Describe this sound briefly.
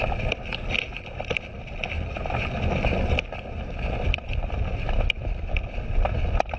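A cyclocross bike ridden over bumpy, muddy grass, heard from a handlebar-mounted camera: a steady low rumble of wind and ground noise on the microphone, with frequent clicks and rattles as the bike jolts over rough ground.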